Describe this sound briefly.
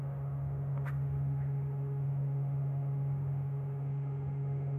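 Steady low hum.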